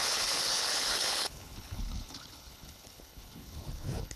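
Fish broth poured from a bowl into a hot pot of browned grated yam and sweet potato: a loud, even rushing hiss of liquid hitting the hot base that cuts off suddenly about one and a half seconds in. After that, only faint small knocks.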